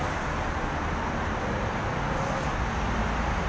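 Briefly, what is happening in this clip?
Street ambience: a steady low rumble of road traffic.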